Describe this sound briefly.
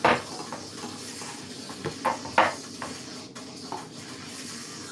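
Wooden chopping board set down and shifted on a kitchen counter.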